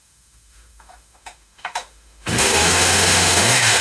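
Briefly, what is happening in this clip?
A big-bore 76cc Husqvarna 372XP two-stroke chainsaw, freshly rebuilt with a pop-up piston, starting for the first time.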